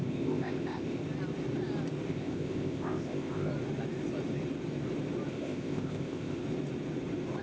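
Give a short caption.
Steady cabin roar of an easyJet Airbus A320-family airliner in descent, engine and airflow noise heard inside the cabin by the window, with faint passenger chatter beneath it.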